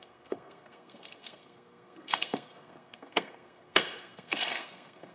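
Hands fumbling behind an open glove box to reattach its damper cable: a few sharp plastic clicks and knocks, the loudest a little past three and a half seconds in, with a short rustling scrape just after.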